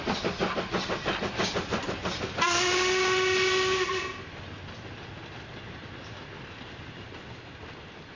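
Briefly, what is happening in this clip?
Steam locomotive working hard with a train, its exhaust chuffing in a rapid, even beat that grows louder as it approaches.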